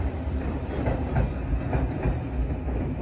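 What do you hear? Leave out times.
Train hauled by a Bombardier TRAXX electric locomotive passing, its wheels clattering over rail joints over a low rumble and a steady hum.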